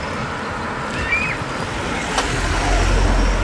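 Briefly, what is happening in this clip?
Wind buffeting a bicycle handlebar camera's microphone while riding, over a steady rumble of road noise.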